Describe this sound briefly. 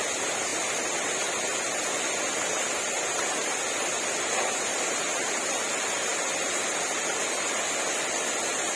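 Steady rain falling, an even hiss that holds level throughout with no thunder.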